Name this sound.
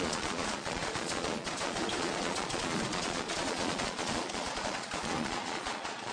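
firecrackers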